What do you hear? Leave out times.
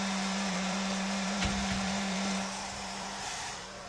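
Hair dryer running steadily, a continuous rush of air with a motor hum.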